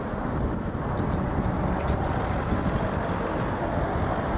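Road traffic driving over the level crossing close by, cars passing in a steady rushing noise, with a few light clicks around the middle.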